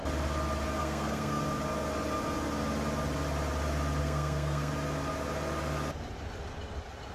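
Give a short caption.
Kubota M7040 tractor's four-cylinder turbo diesel running as it drives along, with a steady turbo whistle.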